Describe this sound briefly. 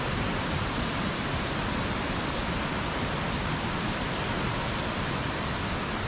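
Waterfall-fed mountain stream rushing and splashing down small cascades over boulders, a steady rush of water.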